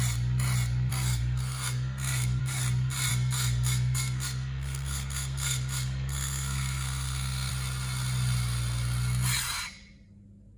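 Small DC-motor mini grinder running with a steady low hum while a thin metal strip is pressed against its spinning cutting disc, giving rapid repeated scraping strokes that quicken as it goes. The motor sound cuts off suddenly about nine and a half seconds in.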